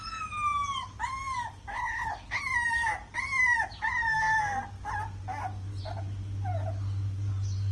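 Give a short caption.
Young puppies crying.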